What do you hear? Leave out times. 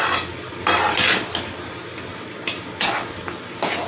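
A metal ladle stirring thick, wet rava upma (semolina) in an aluminium pan, with irregular clinks and knocks of the ladle against the pan and a couple of longer scraping strokes.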